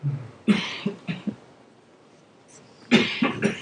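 A person coughing twice, faint, the coughs about two and a half seconds apart.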